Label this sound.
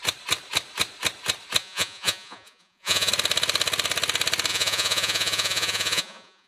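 airsoft gun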